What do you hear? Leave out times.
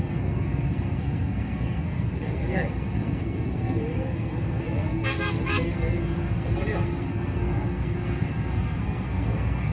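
Steady low background rumble of distant traffic.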